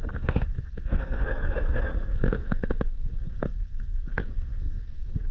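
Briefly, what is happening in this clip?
Wind buffeting the camera microphone: a loud, uneven low rumble with scattered clicks and crackles.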